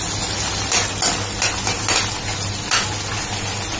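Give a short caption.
A steel spoon stirring thick spinach gravy in a non-stick kadhai.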